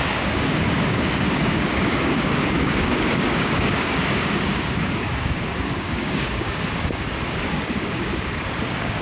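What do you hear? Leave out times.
Storm surf breaking and washing up the beach, rising and falling with each set of waves, with wind rumbling on the microphone.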